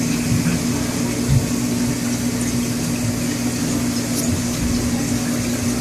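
Reef aquarium equipment running: a steady low electrical hum from the tank's pumps and powerhead, with a wash of moving water. There is a soft low thump about one and a half seconds in.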